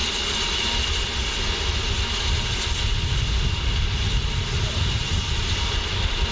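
Standing steam locomotives with a steady hiss of escaping steam, a constant high whistle-like edge on it, over a rough low rumble.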